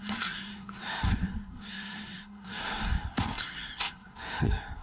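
Gloved punches landing irregularly on a post-mounted strike pad, some as heavy thuds and one as a sharp smack about three and a half seconds in, with hard breaths between them.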